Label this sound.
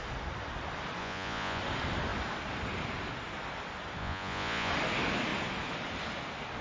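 sea waves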